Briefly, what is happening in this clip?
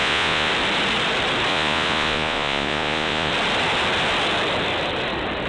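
Radio-controlled model airplane's motor heard through the plane's onboard camera.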